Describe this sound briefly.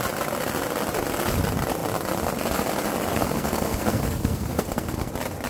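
A long string of firecrackers bursting in rapid, unbroken succession, a dense crackle of bangs.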